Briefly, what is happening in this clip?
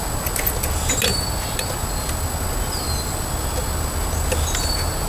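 Handling of a homemade phonograph tone arm, a record needle set in a bottle cap with a plastic-bottle horn, as it is lowered and adjusted over a record.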